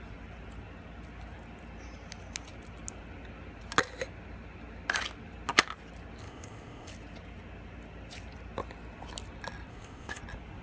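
Slime being handled and pressed into a plastic jar, with scattered small clicks and a few louder sharp knocks of the plastic, the loudest about three and a half and five and a half seconds in.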